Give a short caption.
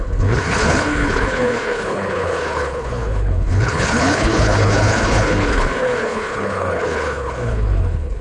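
BMW M52B25 2.5-litre straight-six breathing through its factory exhaust, cold.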